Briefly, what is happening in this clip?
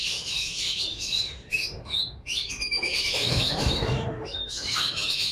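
A flock of lovebirds in an aviary squawking and chattering loudly: shrill calls crowded over one another, with some wing flutters and handling thumps.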